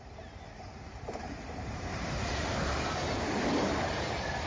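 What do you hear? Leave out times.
Indian Railways express passenger train passing at speed close by: the rushing rumble of the locomotive and coaches with a running clickety-clack of wheels over rail joints.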